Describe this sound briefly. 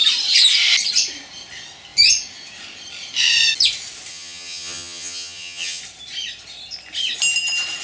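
Captive parrots and cockatoos calling in aviaries: repeated bursts of harsh, high-pitched screeching squawks mixed with shorter chirps and whistled notes.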